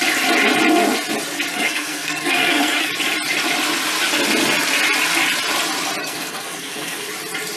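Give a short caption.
1957 Standard Modernus toilet flushing, heard from above the open tank.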